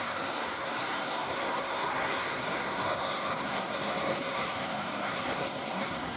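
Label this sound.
steam locomotive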